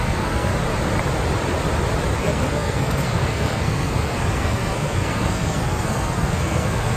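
Steady rush of a river's rapids and a waterfall pouring over a rock ledge, an even roar of water with no breaks.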